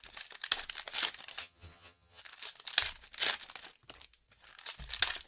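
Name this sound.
card wrapper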